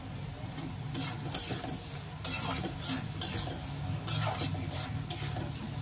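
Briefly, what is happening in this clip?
Chicken frying in a pan with spice paste, sizzling steadily while a spoon stirs and scrapes it against the pan in two spells of quick clattering strokes, with a quieter stretch between them.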